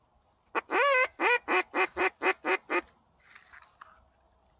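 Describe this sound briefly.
Hen mallard quacking in the hen's descending series.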